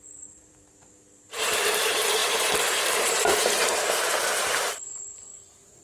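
Frying sizzle in a hot pot as boiled Maggi noodles are tipped onto tomato masala, with one sharp knock about halfway through. It starts and cuts off abruptly, about three seconds long.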